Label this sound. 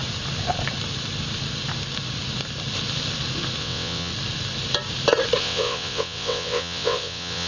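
frying food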